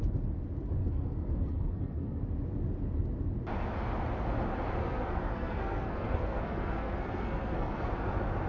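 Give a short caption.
Steady road and wind noise of a car on the move, heard from inside the cabin.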